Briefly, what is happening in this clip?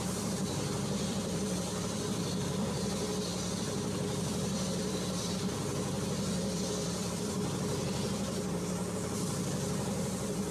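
Compressed air hissing steadily over a constant, even motor hum.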